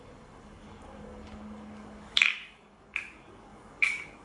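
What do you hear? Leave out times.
Several sharp clicks and clacks of hard parts being handled while a fan-blade screw is refitted, four of them.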